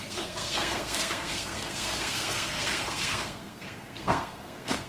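Liquid dye scooped with a plastic spoon from a plastic bowl and poured onto tied-up fabric, splashing and trickling, followed by two short knocks near the end.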